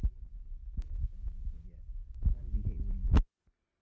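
Low rumbling and thumping noise on the microphone, with a few brief voice sounds near the end. It cuts off abruptly about three and a half seconds in.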